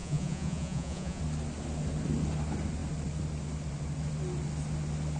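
A steady low engine drone over an even rushing background noise, with no change in pitch or level.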